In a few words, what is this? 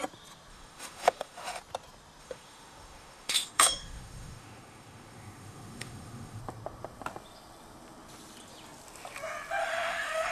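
rooster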